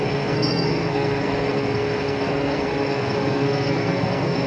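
Steady background hum and hiss, unchanging, with a faint constant tone through it.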